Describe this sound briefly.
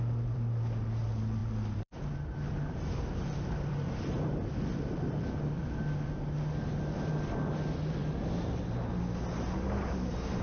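Jet ski engine running under way.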